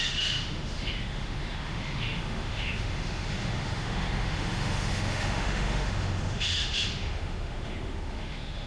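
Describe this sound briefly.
Dawn birdsong: roosters crowing a few times at intervals.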